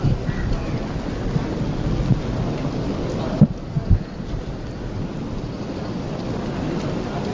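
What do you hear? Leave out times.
Steady hiss of rain, broken by a few sharp, low thumps.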